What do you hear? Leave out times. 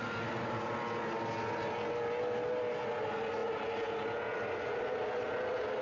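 Several Formula 500 dirt speedway cars racing round the oval together, their engines held at high revs in one steady, blended engine note that wavers slightly in pitch.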